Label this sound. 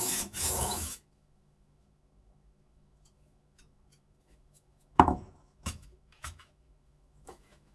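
knife sharpening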